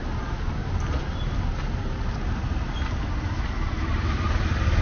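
City street traffic: motor vehicles running past with a steady low engine rumble, growing a little louder near the end.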